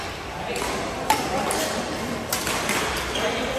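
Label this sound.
badminton racket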